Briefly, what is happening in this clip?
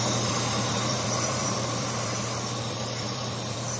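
Airbrush spraying paint in two hissing bursts.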